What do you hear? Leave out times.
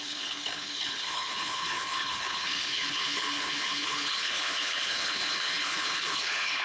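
Cordless drill boring holes through the tough plastic underside of a car's rear bumper. A few short bursts.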